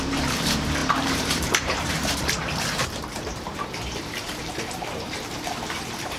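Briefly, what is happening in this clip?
Water poured from a plastic jug, splashing steadily into the water-filled cardboard maze.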